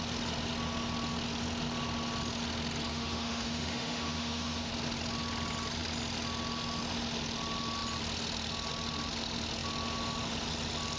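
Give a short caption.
Vintage crawler tractor engine running under load, pulling a terracer that throws dirt to the side, with a steady machinery hum.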